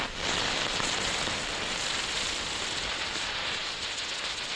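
Small category F1 youth ground firework spraying sparks with a loud, steady hiss that starts suddenly and holds.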